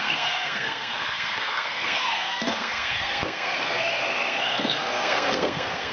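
Radio-controlled UTV trucks racing on a concrete floor, their electric motors whining, the pitch rising and falling with the throttle, climbing highest about five seconds in, with a few short knocks.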